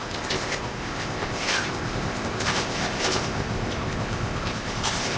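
Steady hiss of room noise, with a few soft, scattered rustles and ticks.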